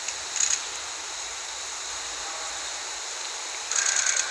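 Crowd noise in a weightlifting arena, a steady roar that builds as the lifter pulls the barbell from the platform and grows louder about three and a half seconds in.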